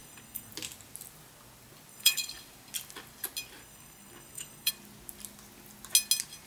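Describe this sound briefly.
Long acrylic fingernails clicking and tapping against a ceramic plate while fingers pick through stewed beef in sauce. Scattered light ticks run throughout.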